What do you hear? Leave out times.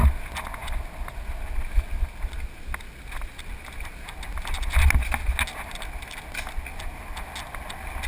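Mountain bike ridden fast over a dirt singletrack, heard from a helmet-mounted camera: a steady rush of wind and tyre noise with knocks and rattles as the bike hits bumps.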